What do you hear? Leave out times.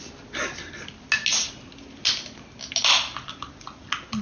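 Scattered clicks, taps and rustles of food, takeout packaging and a drink can being handled at a dinner table.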